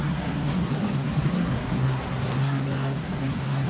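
Offshore performance powerboat's engines running at high speed through rough water, a steady low drone whose pitch dips slightly about halfway through, over a rush of wind and surf.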